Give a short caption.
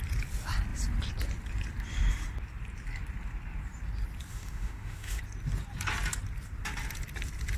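Rustling and scattered crackles of dry leaves, twigs and rotten wood as a dog roots through a brush pile along a fence and logs are shifted by hand, over a steady low rumble.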